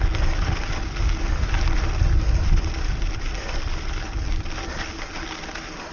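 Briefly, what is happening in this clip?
Mountain bike tyres rolling over a dirt fire road at riding speed, with wind on the action camera's microphone making a steady low rumble.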